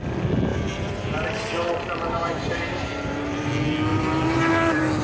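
A motorcycle engine running at steady revs, its note rising slightly and then dropping in pitch near the end as it passes, over crowd chatter.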